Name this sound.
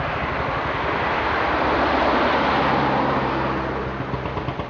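tractor engine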